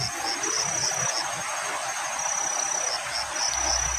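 An insect chirping in a high, thin tone that comes and goes, partly as a steady trill and partly as quick pulses about three a second, over a steady background hiss.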